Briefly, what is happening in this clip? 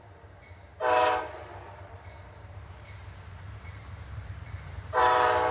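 Amtrak GE P42DC diesel locomotive's multi-chime air horn sounding a series of long blasts with short blips between them, the warning for the grade crossings as the train approaches. The last blast drops in pitch as the locomotive goes by. The diesel rumble grows under the horn, and the passenger cars follow with a clickety-clack of wheels on the rail joints.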